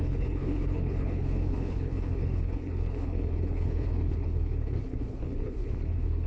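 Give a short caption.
BMW R1200RT's boxer twin engine running steadily on the move.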